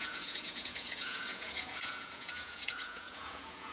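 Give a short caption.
A toothbrush scrubbing a graphics card's circuit board clean: a fast, scratchy rasp of bristles over the components.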